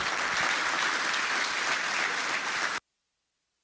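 Audience applauding with dense clapping at the end of a talk; the sound cuts off abruptly about three seconds in.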